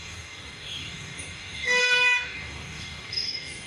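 A vehicle horn honks once, a single steady toot of about half a second, about two seconds in, over a low steady background hum.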